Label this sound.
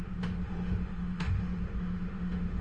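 ticking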